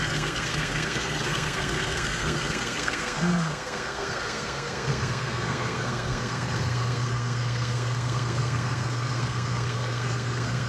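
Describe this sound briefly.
Electric drain-cleaning machine running with a steady hum as its cable works a drain line clogged with lint and grease.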